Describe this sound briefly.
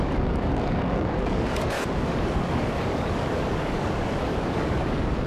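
A loud, dense roar of noise with no clear tune or pitch and a few sharp clicks.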